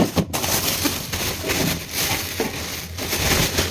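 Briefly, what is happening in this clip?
Plastic packaging bags rustling and crinkling as fan parts are unwrapped, with occasional sharp knocks as the hard plastic fan base, pole and motor housing are handled and set down.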